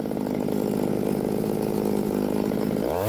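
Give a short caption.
A Stihl MS 200 T two-stroke top-handle chainsaw being test-run after repair. After some clicks of hands handling the bar and chain.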